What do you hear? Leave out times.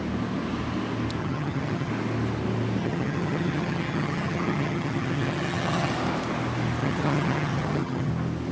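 Lifeboat's diesel engines running steadily as it heads out to sea: a low drone whose pitch shifts a few times as the revs change, over a wash of surf.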